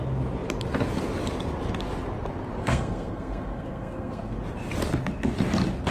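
Hard plastic toy case being handled and opened on a wooden table: scattered clicks and knocks, one sharp click about two and a half seconds in, then a quick run of clicks and taps near the end.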